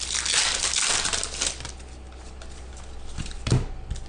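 Foil trading-card pack being torn open and crinkled by hand, in several crackly bursts that are loudest in the first second or so, then quieter rustling, with a soft knock near the end.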